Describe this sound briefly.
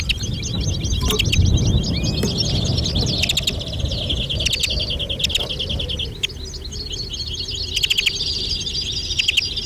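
Caged male European greenfinch, set out as a decoy call bird, singing: a steady run of twittering trills and sharp repeated notes.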